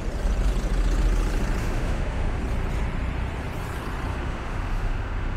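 Street traffic: a motor vehicle passing out of sight, its engine and tyre noise loudest about a half to one and a half seconds in and then slowly fading, over a low rumble.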